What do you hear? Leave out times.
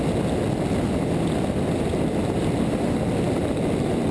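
Motorcycle cruising at steady highway speed, heard from a bike-mounted camera: wind rushing over the mount mixed with the engine, a loud, even rumble that does not change.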